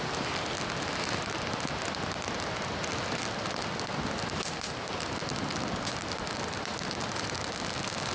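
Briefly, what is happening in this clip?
Small fire of dry twig kindling catching and crackling just after being lit, with irregular sharp pops over a steady soft hiss.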